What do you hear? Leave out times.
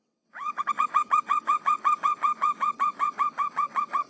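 Zebra dove (perkutut) singing.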